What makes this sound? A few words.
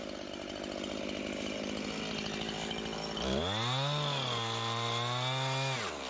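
chainsaw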